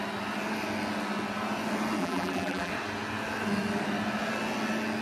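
A 1988 Royal 501 metal hand vacuum's small one-speed motor starts abruptly and runs at a steady hum, then cuts off near the end.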